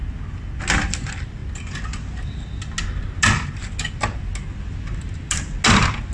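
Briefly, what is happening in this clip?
Short plastic clicks and scrapes, about five of them, as cable connectors and a flat ribbon cable are pulled out of the printer mainboard's sockets.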